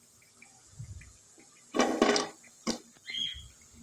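Hot oil sizzling faintly under potato kababs deep-frying in a pan. A little past halfway there is a loud half-second clatter, then a sharp click and a short ringing clink, as a steel slotted spoon lifts the fried pieces out onto a serving plate.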